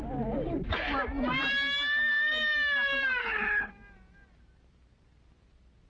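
A Wixárika (Huichol) man's chanting voice, ending in one long held high note that swells and sinks slightly and breaks off sharply about three and a half seconds in.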